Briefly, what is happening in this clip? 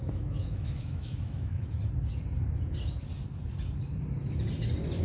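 Small birds chirping, many short high chirps scattered throughout, over a steady low rumble.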